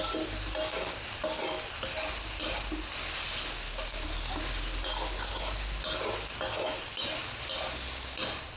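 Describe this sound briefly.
Rice being stir-fried in a metal wok: a metal spatula scraping and clinking against the pan again and again over a steady sizzle.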